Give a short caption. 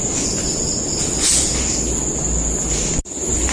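Crickets trilling steadily in one high continuous tone.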